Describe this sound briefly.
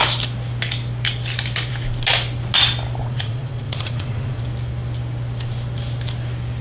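Cardstock pieces being handled and pressed onto a cutting mat: scattered light taps and paper rustles.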